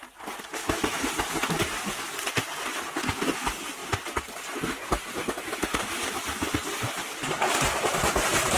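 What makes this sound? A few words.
water splashing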